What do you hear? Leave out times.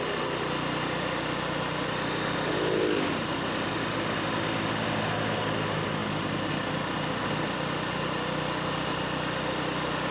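Motorbike engine running while being ridden, its pitch stepping up and down several times as the throttle and speed change.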